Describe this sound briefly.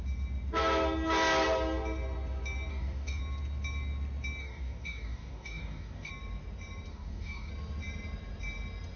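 EMD GP30 diesel locomotive's 16-cylinder two-stroke engine running as the locomotive rolls slowly in, with its bell ringing steadily.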